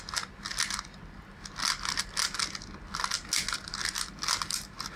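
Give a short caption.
Plastic clicking and clacking of a 30th Anniversary Rubik's Cube turned fast in a speedsolve, in quick flurries of turns broken by short pauses. The cube is lubricated with a few drops of Silk but still turns stiffly, like an unlubed budget cube.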